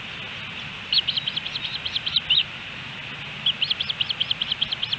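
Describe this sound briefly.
Ospreys chirping.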